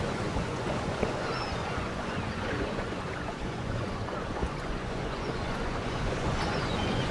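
Harbourside ambience: a steady wash of wind and water, with a few faint, short high chirps through it.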